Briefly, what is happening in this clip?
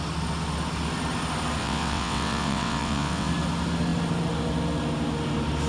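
Class 168 diesel multiple unit pulling away from the platform.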